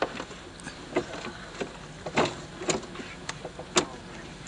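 A handful of short knocks and clunks, about six spread over a few seconds, the loudest near the start and about four seconds in, from a plastic fish cooler being handled on a small sailboat.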